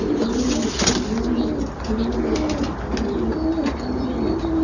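Domestic pigeons cooing faintly in a loft: a steady run of low, rolling coos from several birds overlapping.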